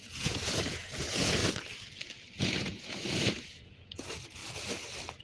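Thin plastic grocery bags crinkling and rustling as items are pulled out of them, in several bursts separated by short pauses.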